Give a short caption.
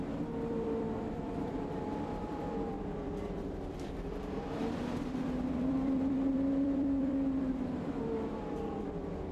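Volvo B7TL double-decker bus driving, heard from inside on the upper deck. Its engine and ZF automatic gearbox give a steady running noise with a whine that rises and falls in pitch several times as the bus speeds up, slows and changes gear.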